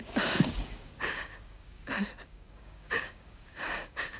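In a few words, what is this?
breathing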